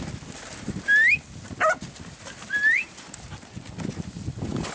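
Two loud rising whistle-like calls, about a second and a half apart, with a short dog bark between them, over faint shuffling of sheep in the yard.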